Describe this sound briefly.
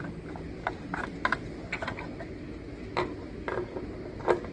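Plastic toy figures and a plastic toy car being handled on a wooden tabletop: scattered light clicks and taps, about a dozen, at uneven intervals.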